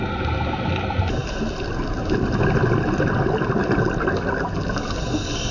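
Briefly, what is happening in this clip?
Underwater ambience picked up by a camera in its housing: a muffled, steady wash of water noise and gurgling.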